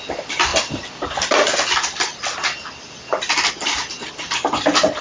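Kittens scrambling and play-fighting, with irregular light clicks, taps and rattles of small objects knocked about and the patter of paws.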